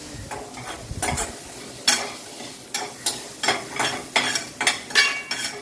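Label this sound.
stirring pan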